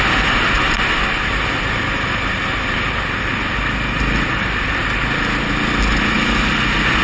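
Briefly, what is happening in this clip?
2008 KTM 450 EXC-R single-cylinder four-stroke enduro motorcycle running under way on a dirt trail, heard from a helmet-mounted camera.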